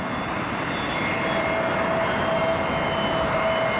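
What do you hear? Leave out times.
Airbus A320neo jet engines on final approach passing overhead.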